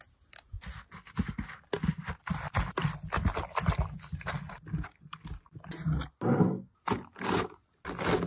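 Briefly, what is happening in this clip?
Food preparation: a metal spoon scraping and scooping into soft watermelon flesh.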